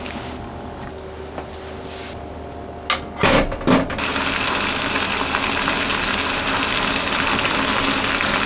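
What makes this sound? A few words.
water tap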